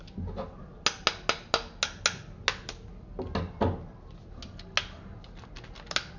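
Sharp plastic clicks from a cordless drill being handled and turned over: a quick, even run of about eight clicks near the middle, then a few scattered ones.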